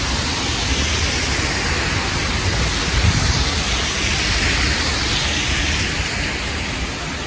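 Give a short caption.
Street traffic: cars passing one after another on a wet, slushy road, their tyres hissing as each swells and fades, over a steady low rumble.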